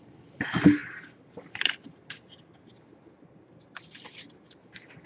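Pokémon trading card booster packs and cards being handled, with a crinkling rustle about a second in, then a few small clicks and faint rustles.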